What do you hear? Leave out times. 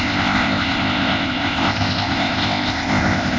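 Sonalika DI-50 RX Supreme tractor's diesel engine running steadily as it pulls a disc plough through the field, getting louder as the tractor comes closer.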